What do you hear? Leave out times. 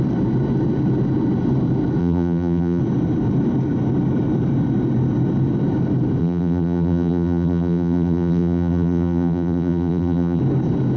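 Fokker 70 cabin beside its rear-mounted Rolls-Royce Tay turbofan in flight during the descent for landing: a loud, steady low drone and hum with a faint high whine, unchanging.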